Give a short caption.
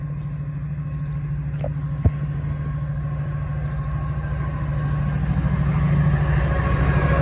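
Class 70 diesel-electric freight locomotive approaching, its engine hum steady in pitch and growing steadily louder until the train is passing close by.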